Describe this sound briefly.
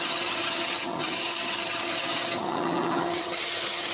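Spray gun hissing as it sprays water-based white finish onto maple cabinet panels, with a motor whine that rises as it starts.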